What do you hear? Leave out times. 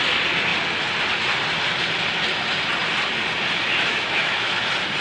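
Freight train of tank wagons, hauled by a diesel locomotive, rolling past: a steady, loud noise of wheels running on the rails.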